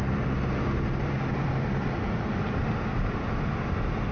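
Steady low rumble of a moving car, engine and road noise heard from inside the cabin.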